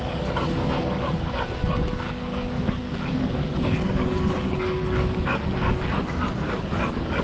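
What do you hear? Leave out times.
A dog panting in quick, repeated breaths.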